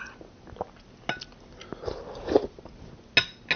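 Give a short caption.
Close-miked mouth sounds of eating a spoonful of thick broccoli cheddar soup: soft wet chewing and swallowing with small clicks.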